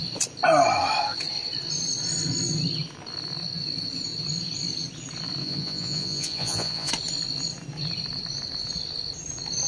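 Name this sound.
insect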